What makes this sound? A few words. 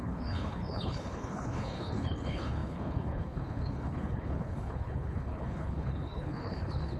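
birds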